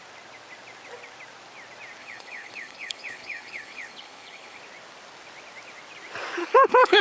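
A bird chirping over and over, about four short chirps a second, for the first few seconds. Near the end comes a loud burst of a person's voice, a run of short rising-and-falling sounds, by far the loudest part.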